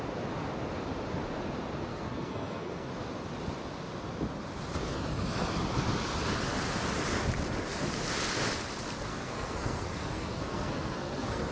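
Ocean surf breaking on a beach, with wind buffeting the microphone. A wave crashes in a louder rush from about four and a half to eight and a half seconds in.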